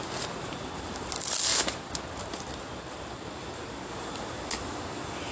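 A soft plush toy car being turned over in the hands, with a short crinkling rustle about one and a half seconds in and a single click near the end. Insects buzz steadily in the background.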